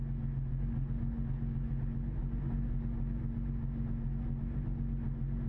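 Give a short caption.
Race car's engine with road and tyre noise, heard from inside the stripped, roll-caged cabin at speed: a loud, steady drone.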